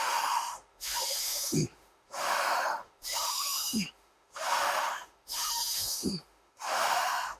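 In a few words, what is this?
breathing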